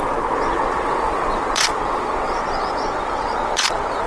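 Camera shutter firing at a steady interval, one click about every two seconds, as a camera on a tripod shoots a time-lapse. Steady outdoor hiss underneath.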